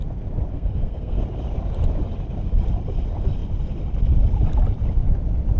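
Wind buffeting the microphone over choppy sea water, a heavy low rumble, as a Daiwa Exeler spinning reel is wound in against a hooked fish, with a few faint ticks.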